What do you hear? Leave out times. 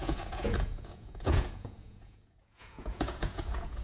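A cat clawing, batting and biting at a cardboard box, with scraping, rustling and tearing of the cardboard and several sharp thumps against the box.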